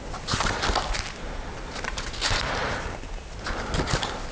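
A paper book being handled: pages rustling as they are turned and the stiff binding is pushed open, with a few light taps.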